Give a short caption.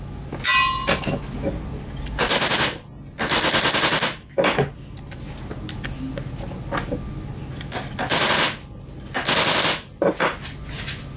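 Hand tools working the rusty gear head of an old Hitachi G13S1 angle grinder: screws being turned out with a screwdriver and the gear housing cover being worked off, in several bursts of scraping, rasping metal-on-metal noise.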